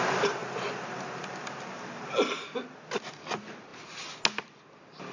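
Plastic laptop casing being handled on a table: a scrape and a series of sharp clicks and knocks between about one and a half and four seconds in, as the laptop is turned over and its lid opened. A steady hum returns near the end.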